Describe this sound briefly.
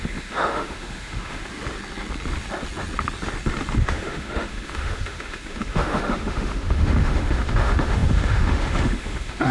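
Mountain bike descending a rooty dirt singletrack: tyres rolling over roots and rocks, with frequent clicks and knocks from the bike rattling over the bumps.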